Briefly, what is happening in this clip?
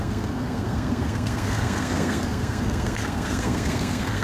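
Wind on the microphone and small waves lapping at the waterfront, over a low steady hum.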